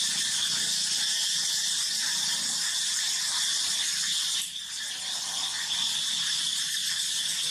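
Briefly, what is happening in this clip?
Steady, high-pitched drone of an insect chorus.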